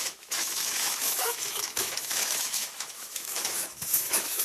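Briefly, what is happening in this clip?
Delivery packaging crinkling and rustling as a parcel is pulled open and unwrapped by hand.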